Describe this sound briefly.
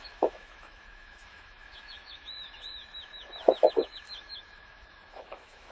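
Animal calls.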